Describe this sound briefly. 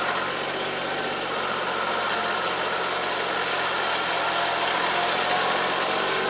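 Tractor engine running steadily while pulling a 3 m puddling harrow through a flooded rice paddy.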